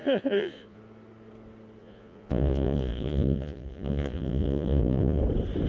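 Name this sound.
mountain bike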